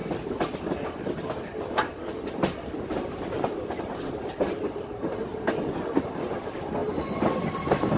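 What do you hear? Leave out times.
Steam-hauled train running on the rails, the wheels clicking and knocking irregularly over rail joints.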